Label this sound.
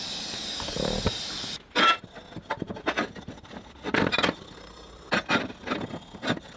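TIG welder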